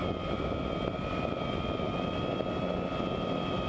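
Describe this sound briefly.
DJI Phantom quadcopter's motors and propellers whining steadily, heard close up from a camera on board; the pitch wavers slightly as the drone manoeuvres.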